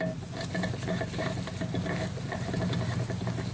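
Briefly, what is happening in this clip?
Small metal clicks and clinks of the ball tube lock nuts and tool against the diesel oil rail as the nuts are seated and threaded in by hand, some with a short metallic ring.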